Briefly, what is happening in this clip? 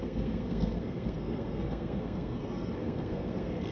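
Wind rushing steadily over the microphone of a camera on a road bike going downhill at about 20 to 30 mph.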